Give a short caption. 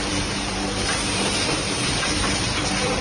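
Automatic spine pocket welding machine for lever arch files running.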